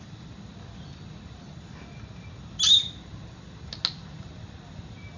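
A male Eclectus parrot gives one short, harsh squawk about three seconds in, followed about a second later by a sharp click.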